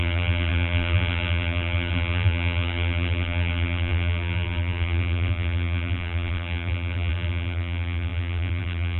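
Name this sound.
motorcycle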